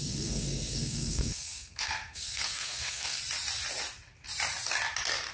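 Aerosol can of Gorilla spray adhesive spraying in hissing bursts of a second or two with short breaks between, stopping shortly before the end.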